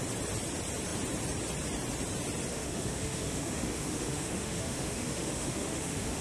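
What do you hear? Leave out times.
River water rushing steadily over a low concrete weir, an even, unbroken rush of water.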